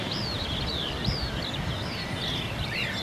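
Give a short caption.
Many songbirds singing and chirping in a steady chorus of short, high notes and trills.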